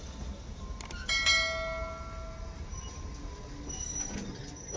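Kalka–Shimla narrow-gauge toy train running, a steady low rumble heard from the carriage. About a second in come a couple of clicks and a single bell-like ding that rings on briefly.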